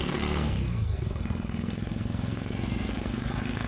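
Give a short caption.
A motor vehicle engine running close by.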